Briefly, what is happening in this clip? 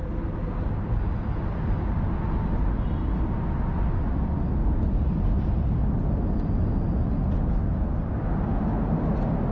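Wind rushing over the microphone while riding a Varla Eagle One electric scooter.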